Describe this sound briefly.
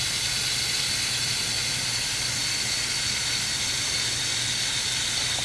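Propane-fired 10-inch metal-fiber-mat infrared burner running at full glow: a steady hiss of gas burning across the mat, with a low hum underneath.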